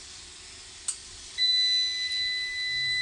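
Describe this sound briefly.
Handling clicks and knocks around a solar inverter-charger.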